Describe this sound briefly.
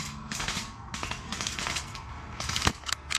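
Airsoft gunfire: irregular sharp cracks and snaps of BB guns firing, several in quick succession at times.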